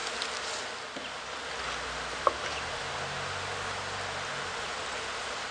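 Honeybees buzzing steadily around an opened wooden hive, with one sharp tap nearly two and a half seconds in.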